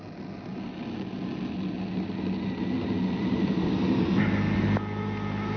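Cockpit noise of a Tu-22 jet bomber: a steady rushing of engines and airflow that grows gradually louder. About three-quarters of the way in, an intercom or radio hum switches on with a click.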